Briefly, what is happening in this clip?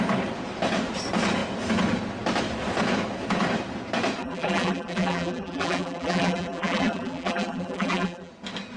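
Freight train of enclosed autorack cars passing close by at speed.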